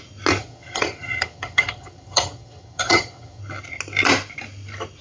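Irregular clicks and taps of hands and a plastic cleaning brush against a Futura pressure cooker's lid, about one every half second, the loudest about four seconds in.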